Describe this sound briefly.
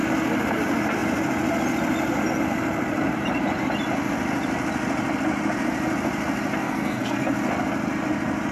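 Caterpillar D9R crawler bulldozer's diesel engine running steadily as the machine works its way along a slope.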